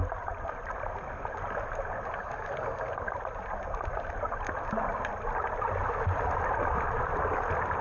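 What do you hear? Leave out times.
Muffled underwater sound picked up by a submerged camera: a steady hiss of water with gurgling bubbles from scuba divers' exhalations, and occasional low thumps.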